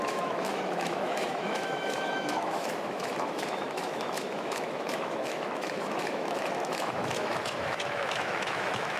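Stadium crowd clapping, with many separate sharp claps standing out over a steady crowd noise.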